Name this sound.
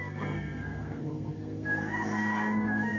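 rooster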